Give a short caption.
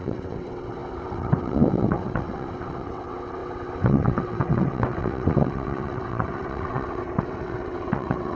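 Aerial firework shells bursting.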